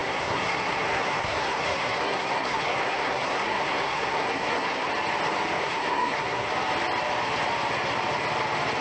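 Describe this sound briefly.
Small gasoline engine of a homemade bandsaw mill running steadily while the mill saws a log.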